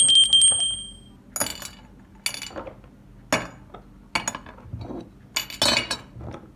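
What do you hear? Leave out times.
Rusty carbon-steel pistol parts being set down into a white casserole dish, clinking and knocking against the dish and each other in irregular strikes.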